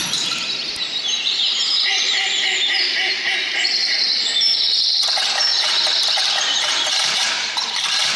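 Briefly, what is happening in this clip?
Recorded birdsong, many birds chirping and trilling together in a busy chorus.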